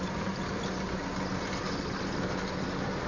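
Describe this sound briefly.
A truck engine running steadily while it tows a recovered car.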